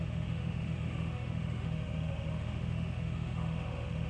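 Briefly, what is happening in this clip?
Farmtrac compact tractor's diesel engine running steadily as it drives.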